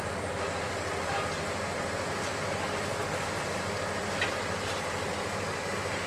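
Hitachi 870 XXL demolition excavator's diesel engine and hydraulics running steadily as its long telescopic demolition boom moves, a constant low rumble, with one light click about two thirds of the way in.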